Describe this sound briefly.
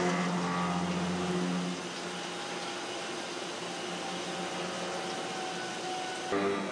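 A 5-axis CNC machining center's spindle milling a block of KP4M mold steel: a steady pitched whine from the spindle and cutter over a hiss of cutting.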